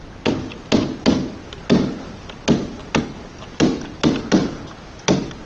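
Stylus tapping on a tablet screen during handwriting: about a dozen faint, sharp clicks at irregular spacing, roughly two a second, one at each pen-down.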